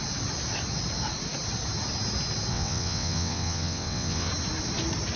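Steady, high-pitched drone of an insect chorus, over a low rumble of wind or handling noise on the microphone.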